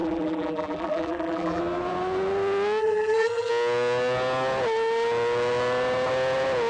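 Yamaha R6 inline-four race engine through its Akrapovic exhaust, heard from the bike's own onboard mic at full throttle. The engine pitch climbs steadily as the bike accelerates, then drops sharply with a quick upshift about four and a half seconds in and again near the end.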